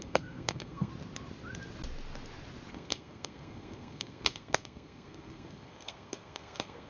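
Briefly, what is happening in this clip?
Wood campfire crackling.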